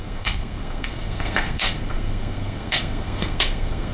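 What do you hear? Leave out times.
Sealed plastic gummy-candy bag crackling as it is handled and turned over, in sharp, irregular crinkles.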